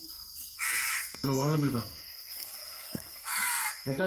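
A crow cawing twice, once about a second in and again near the end, with a man speaking briefly over a microphone in between.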